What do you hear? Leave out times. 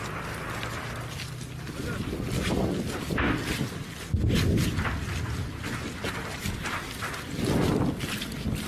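Indistinct voices over the knocks and rustle of a handheld camera being carried on the move, with a low steady hum through the first part and several sharp knocks.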